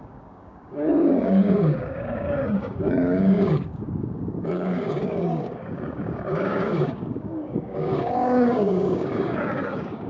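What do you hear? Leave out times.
Two male lions roaring.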